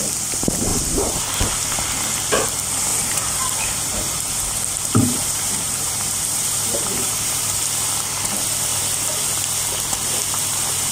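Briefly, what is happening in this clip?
Seeni bello dough pieces deep-frying in hot oil in a metal wok.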